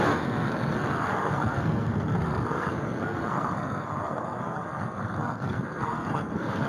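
Wind rushing over the microphone of a camera mounted on a radio-controlled glider in flight: a loud, dense, steady buffeting with no motor tone.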